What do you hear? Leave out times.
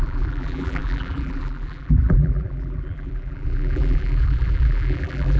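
Wind buffeting an outdoor camera microphone, a steady low rumble.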